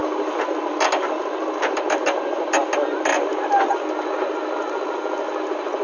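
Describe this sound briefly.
JCB 3DX backhoe loader's diesel engine running under hydraulic load as its rear bucket digs into stony soil and lifts it, with a few sharp metallic knocks from the bucket and linkage.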